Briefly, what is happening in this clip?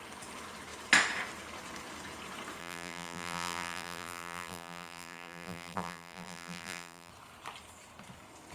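Black spatula stirring a thick chicken, yogurt and tomato masala in a non-stick pot.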